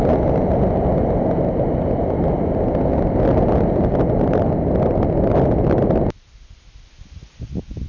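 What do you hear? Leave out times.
Heavy wind rushing over the microphone of a Kawasaki Ninja 650R at riding speed, drowning out the engine.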